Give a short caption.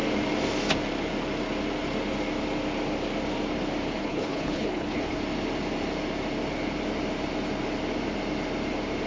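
Excavator diesel engine idling steadily, heard from inside the cab.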